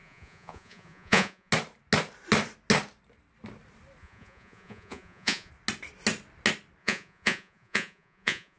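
Small hammer tapping a steel ball bearing into the hub of a plastic scooter wheel to seat it: five quick blows, then after a short pause a steady run of about a dozen more, two or three a second.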